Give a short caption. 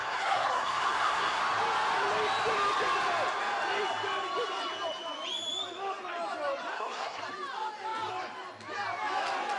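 Crowd of spectators at a kickboxing bout shouting and cheering, many voices at once.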